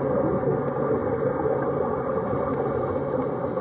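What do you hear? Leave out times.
Steady underwater noise from diving helmets: a continuous rush and crackle of air bubbling out of them and rising through the water.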